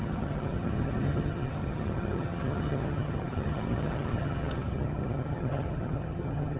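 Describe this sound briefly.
Electric passenger train running on the rails, heard from on board: a steady rumble of the wheels with a few faint clicks.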